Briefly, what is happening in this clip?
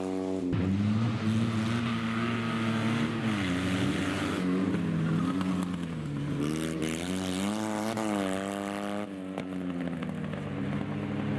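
Fiat 126p rally car's air-cooled two-cylinder engine running at high revs, its pitch climbing and dropping back over and over as the car accelerates and lifts off through the bends.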